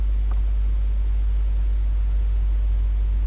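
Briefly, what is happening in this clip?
A steady low hum with a layer of hiss, unchanging throughout.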